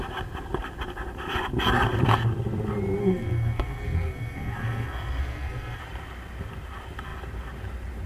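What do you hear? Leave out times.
Wind noise on the action camera's microphone during a tandem paraglider flight: a steady low rumble with scattered clicks and scrapes.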